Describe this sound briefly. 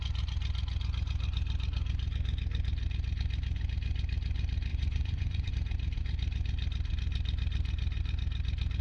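Chevrolet 350 small-block V8 crate engine of a 1970 Chevy C10 idling steadily, a deep even rumble heard close to its side-exit exhaust tip.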